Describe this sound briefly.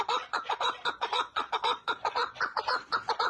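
Male chukar partridge calling.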